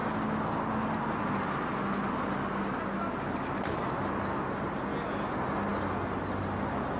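Steady street traffic noise, with one sharp knock about four seconds in.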